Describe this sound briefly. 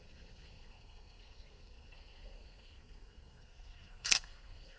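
Birds chirping and calling over a steady outdoor background, with two sharp clicks.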